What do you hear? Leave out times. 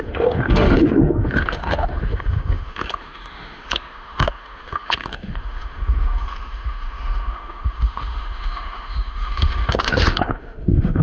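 Scuba diver's exhaled bubbles from the regulator, heard underwater.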